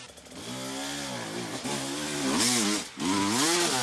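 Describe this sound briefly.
Enduro dirt bike engine revving hard under load on a steep climb.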